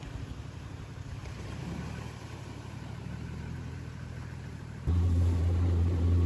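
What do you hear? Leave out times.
A Land Cruiser Troop Carrier's engine running at low revs as it backs a boat trailer into the shallows, with small waves washing on the sand.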